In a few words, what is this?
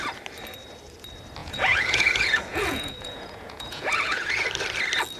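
fishing reel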